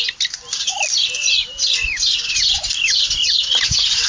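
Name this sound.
chicks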